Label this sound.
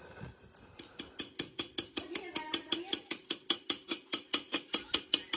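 mechanism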